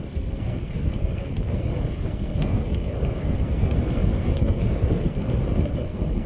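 Wind buffeting the microphone of a camera riding on a moving road bike, mixed with the rumble of tyres on a tarmac lane: a steady low rumble.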